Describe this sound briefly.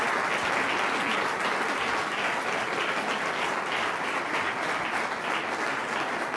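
A large seated audience applauding steadily, many hands clapping at once.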